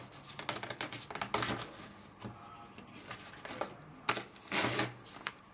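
Paper tissue rustling and crinkling, with many small clicks and taps as small glued parts are handled and the excess adhesive is wiped. The loudest crinkles come about four and four and a half seconds in.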